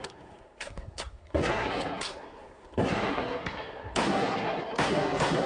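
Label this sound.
gunshot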